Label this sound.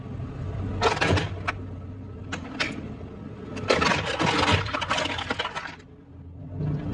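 plastic crushing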